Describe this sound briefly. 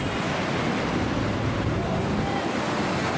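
Steady, loud roadside traffic noise from passing buses and cars, mixed with wind buffeting the camera microphone.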